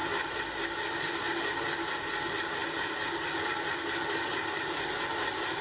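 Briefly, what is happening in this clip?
Small homemade CNC lathe turning cast iron: the spindle and cut run steadily, a whine of several steady tones over the cutting hiss.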